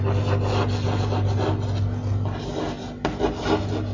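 Chalk scratching on a blackboard as words are written out stroke by stroke, with a sharp tap about three seconds in. A steady low hum runs underneath.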